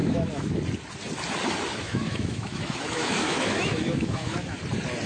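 Small waves washing on a sandy shore, with wind buffeting the microphone and faint voices in the background.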